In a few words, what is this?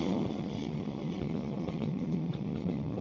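steam train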